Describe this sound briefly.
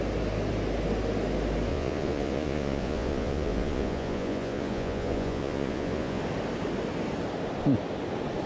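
Mountain creek water rushing steadily over rocks and a small waterfall.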